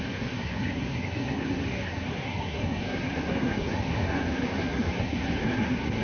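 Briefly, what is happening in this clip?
The 22412 New Delhi–Naharlagun AC Superfast express's coaches passing close by at speed: a loud, steady rumble of wheels on rail with a metallic whine held over it.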